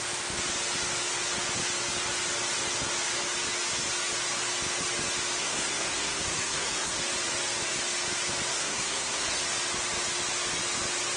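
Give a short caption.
Half-wave Tesla coil, driven by a 10 kVA pole transformer, firing continuously: a 50-inch spark arcs between its two toroids with a loud, steady, crackling buzz and a constant pitched tone running through it.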